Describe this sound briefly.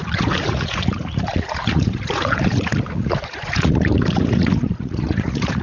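Water splashing and lapping against the hull of a moving inflatable kayak, with wind buffeting the microphone.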